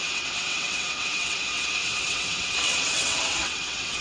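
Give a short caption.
Vertical band saw running steadily with a high whine and hiss as it rips a thick wooden slab.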